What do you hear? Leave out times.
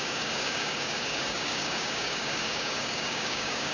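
Diesel engines running in a tugboat's engine room.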